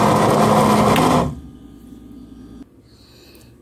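Electric countertop blender running on a thick carrot-cake batter with a steady motor hum, then switched off about one and a half seconds in, after which it goes nearly quiet.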